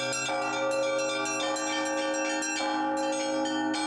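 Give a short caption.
Russian Orthodox church bell ringing (zvon), the fixed bells struck by hand-pulled clapper ropes: a fast, steady rhythm of strikes on the small bells over the long-sustained ring of the larger bells.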